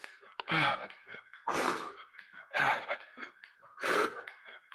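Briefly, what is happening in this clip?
Heavy, rhythmic breathing of a man jumping rope at full effort.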